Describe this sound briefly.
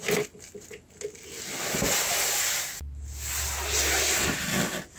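Rustling and small clicks of hands handling and twisting speaker wires at a woofer's terminals and crossover board, in irregular bursts.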